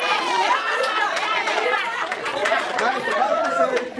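A room full of people laughing and chattering at once, many voices overlapping in reaction to a joke.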